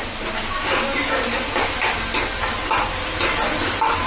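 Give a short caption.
A spatula scraping and knocking against a frying pan in irregular strokes as chopped onions are stirred, over a steady sizzle of frying in hot oil.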